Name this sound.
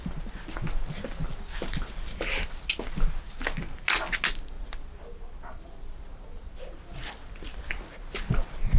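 handling noise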